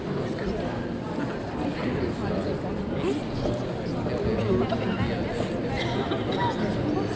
Düsseldorf, theatre, small house - düsseldorf, theatre, small house
Inside the small house of the Düseldorf Schauspielhaus theatre. The sound of the audience waiting for the play to begin. At the end the sound of the third theatre gong and the closing of the doors.
soundmap nrw - social ambiences and topographic field recordings